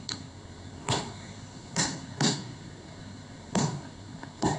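Protective plastic film being picked at and peeled off a foot massager's plastic control panel, giving six sharp, irregularly spaced clicks and crackles.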